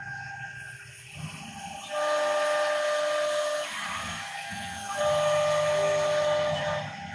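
Blue Elephant 1325 CNC router running: a steady hiss from the spindle over a low hum, and twice a louder whine of several steady tones, about two seconds each, as the spindle head travels across the table.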